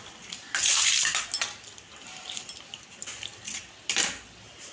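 Stainless steel bowl and kitchen utensils clinking and clattering in a few short bursts, the loudest about a second in and another near the end.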